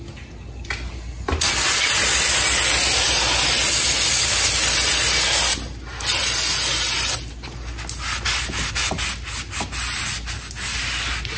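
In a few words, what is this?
spray can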